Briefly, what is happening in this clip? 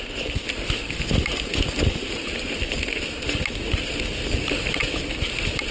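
Mountain bike rattling and clicking as it rolls over a rough dirt trail.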